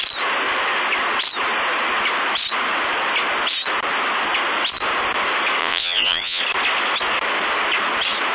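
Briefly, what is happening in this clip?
Steady rushing noise on an outdoor nest-cam microphone, broken by frequent short clicks, with brief high bird chirps now and then.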